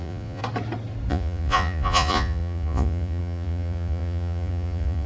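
A plastic spoon knocks and clatters against a speckled enamel canning pot of chunky salsa as it is stirred, a handful of sharp knocks with the loudest about one and a half seconds in. A steady low hum starts just over half a second in and carries on.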